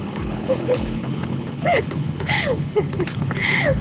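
A woman's voice making a few short, sliding vocal sounds, no clear words, from about two seconds in, over a steady low background hum.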